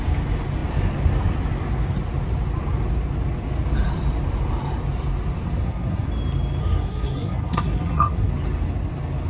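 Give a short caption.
Semi-truck diesel engine running steadily at low speed, heard from inside the cab as the truck creeps across a rough gravel yard.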